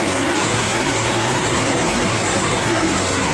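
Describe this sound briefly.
Loud, steady din of a dense crowd packed into a street, with no single voice or rhythm standing out.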